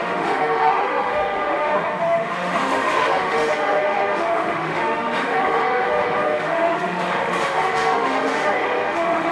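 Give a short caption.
Change ringing on a heavy ring of church bells, mostly cast by Thomas Rudhall in 1773 with a tenor of about 21 cwt in D, heard from the ringing chamber below the bells. The bells strike one after another in an unbroken stream of changing rows. These bells are known as oddstruck, which makes them hard to strike evenly.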